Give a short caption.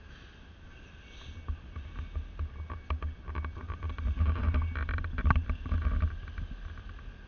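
Knocks and low rumble from a body-worn action camera being carried.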